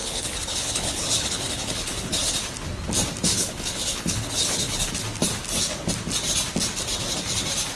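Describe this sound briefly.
A marker scratching across flipchart paper as a line of words is written out, in short strokes with brief pauses between them. A pen writing on a notepad may be mixed in.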